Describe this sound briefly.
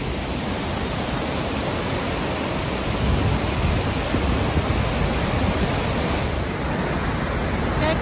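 Steady roar of Låtefossen, a large waterfall, close by: an even, unbroken rush of falling water.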